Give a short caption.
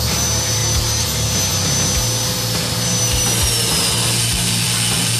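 Angle grinder cutting metal.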